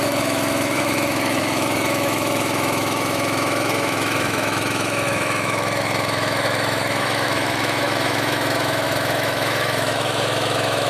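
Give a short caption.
The Honda GX petrol engine of a Meccanica Benassi BL-105 walk-behind tiller runs steadily under load while the machine pulls a ridging plough through the soil to open a furrow.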